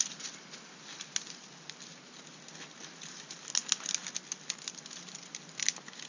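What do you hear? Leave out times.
Dry leaf litter rustling and crunching, with sharp cracks and clacks of dry sticks as kindling is gathered and handled. The snaps come irregularly, a few at a time.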